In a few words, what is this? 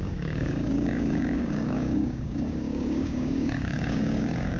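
dirt bike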